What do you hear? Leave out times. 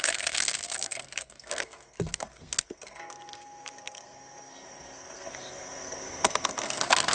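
Twin-shaft shredder's steel cutter discs crushing a plastic toy truck and its car-carrier trailer. The shredder makes dense cracking and crunching over its drive's steady hum, in two long bouts with a short lull between them.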